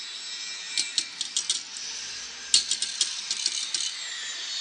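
Wire whisk beating quiche filling in a stainless steel bowl, its wires clicking against the metal in two runs of quick, uneven taps, about a second in and again near the middle, over a steady background hiss.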